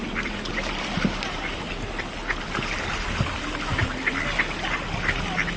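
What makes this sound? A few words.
duck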